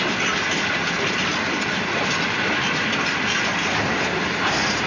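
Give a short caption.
Loaded-train rolling noise from NGPF and NGKF grain hopper wagons passing on steel rails: a steady rumble of wheels with repeated clickety-clack and short knocks as the bogies cross the rail joints.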